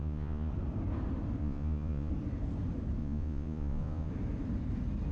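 Steady low rumble of distant city road traffic.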